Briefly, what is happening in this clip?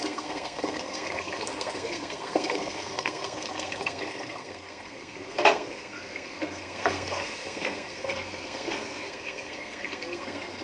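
Thick beef curry bubbling and simmering in a nonstick pot, with a spatula stirring it and knocking sharply against the pot several times.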